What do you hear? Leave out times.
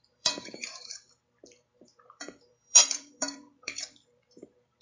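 Metal fork clinking and scraping against a plate while twirling and lifting spaghetti, in scattered short strokes with pauses between.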